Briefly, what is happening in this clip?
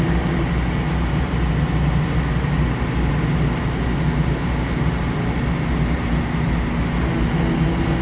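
Scania K94UB bus's rear-mounted Scania DC9 nine-litre five-cylinder diesel engine running under way, heard from inside the passenger cabin.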